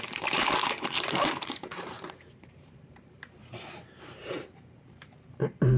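Foil wrapper of a Bowman Chrome trading-card pack crinkling and being torn open for about two seconds, then fainter rustling as the cards are handled.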